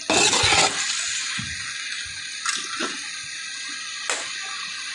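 Chopped amaranth greens sizzling in a hot wok as they are stirred with a spatula, with a louder stirring burst about half a second in. Two sharp taps come near the end.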